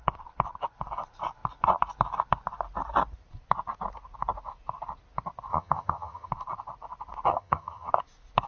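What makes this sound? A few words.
pencil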